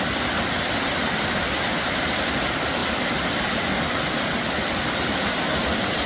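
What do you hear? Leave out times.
Multi-tiered waterfall cascading over mossy rock terraces.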